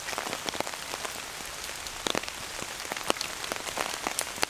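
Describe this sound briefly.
Steady rain falling, an even hiss dotted with many sharp drops tapping close by.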